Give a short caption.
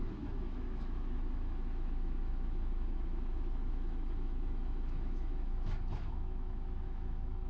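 MAN NG articulated bus heard from inside while driving.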